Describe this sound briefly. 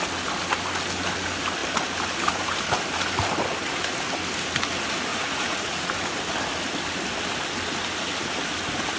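Small forest stream pouring over a low rocky waterfall: a steady rush and splash of water.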